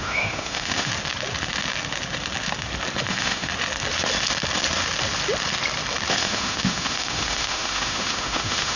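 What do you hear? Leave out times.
Wood fire crackling under a hot stone slab, with baby octopus sizzling on the stone: a steady hiss with a few sharp pops.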